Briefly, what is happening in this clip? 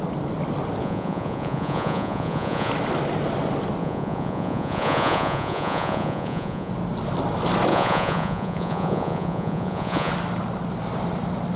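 Waves washing and wind buffeting the microphone in gusts.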